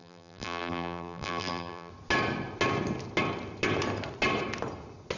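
A hammer striking and breaking up the hardened white clay seal on top of a ceramic wine jar: about ten sharp knocks, roughly two a second, each with a brief ring, starting about half a second in.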